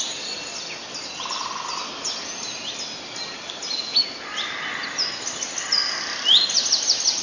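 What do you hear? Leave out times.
Forest birds chirping throughout, with repeated short rising calls and quick trills, over a steady hiss. A few sharp knocks stand out.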